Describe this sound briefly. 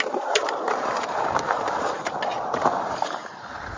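Skateboard wheels rolling and carving on concrete, with sharp clacks and knocks as the board hits coping and ledges during tricks.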